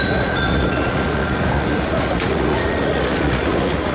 Kortenbos, Den Haag, Nederland - Kids on the Dance Chimes
Kids playing on the Dance Chimes in front the ice-cream parlor Florencia in Den Haag. And of course a lot of traffic, people and some pigeons.